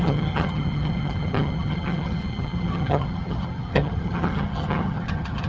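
Running sound heard inside a Hankyu 9300 series train as it slows on the approach to a station: a steady low rumble with sharp clicks of the wheels passing rail joints and points, and a quick run of clicks near the end.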